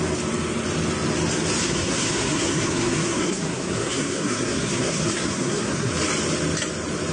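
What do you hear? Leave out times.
Vegetables stir-frying in a stainless steel wok: a steady sizzle, with a metal spatula clanking and scraping against the pan every so often.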